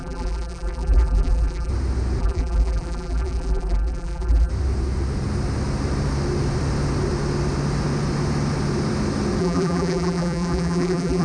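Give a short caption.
Piper PA-38 Tomahawk's four-cylinder Lycoming engine and propeller running in flight, a loud steady drone heard from inside the cockpit with airflow hiss, its pitch shifting slightly a few times.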